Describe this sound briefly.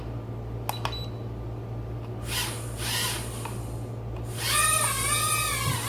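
A few sharp clicks.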